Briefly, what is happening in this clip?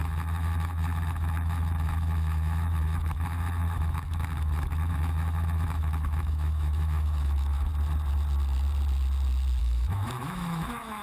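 A KZ2 shifter kart's 125cc TM two-stroke engine running steadily at low revs while the kart rolls slowly.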